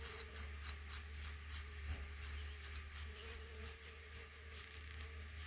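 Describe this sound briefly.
Black redstart nestlings begging.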